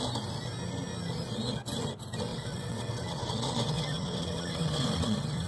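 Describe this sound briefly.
AxiDraw MiniKit pen plotter's stepper motors whining as the pen carriage traces curves.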